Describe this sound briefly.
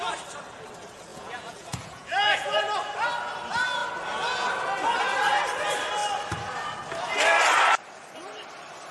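Footballers' shouts and calls echoing around an empty stadium, with a few dull thuds of the ball being kicked.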